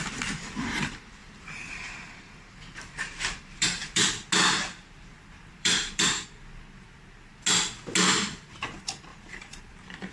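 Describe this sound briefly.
Hands unpacking a cardboard box: irregular knocks, taps and clicks of cardboard inserts and packed parts, with rustling of plastic wrapping between them.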